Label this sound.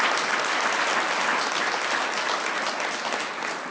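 crowd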